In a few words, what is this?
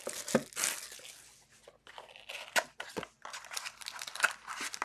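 card pack wrapper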